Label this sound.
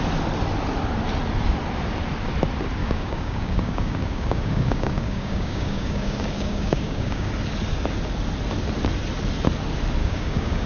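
rain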